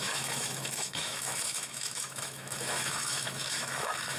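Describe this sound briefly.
Crinkling and crackling of a diamond painting canvas in a clear plastic sleeve as it is rolled by hand, a dense run of quick, irregular clicks. A faint steady hum sits underneath.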